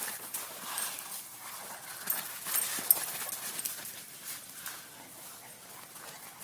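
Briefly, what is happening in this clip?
A Dogue de Bordeaux and a Brussels Griffon playing in snow: paws scuffing and crunching over the snow in an irregular patter, with the dogs' own sounds mixed in.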